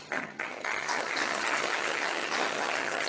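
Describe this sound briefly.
Audience applauding.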